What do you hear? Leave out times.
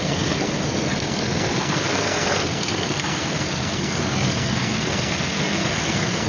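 Industrial double-needle split-bar sewing machine stitching fabric, heard through the steady machine din of a garment factory floor.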